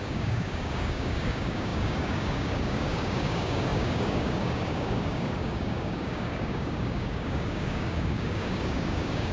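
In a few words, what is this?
surf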